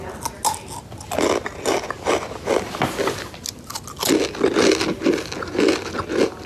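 Crunching and chewing of a rolled Takis Blue Heat tortilla chip, a string of irregular crisp crunches as it is bitten and chewed, close to the microphone.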